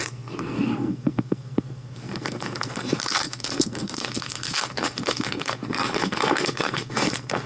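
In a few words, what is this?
card pack wrapper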